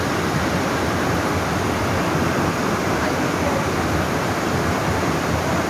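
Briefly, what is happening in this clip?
Small waterfall cascade: water rushing down a smooth rock slab into a pool, a steady, even rush of white water.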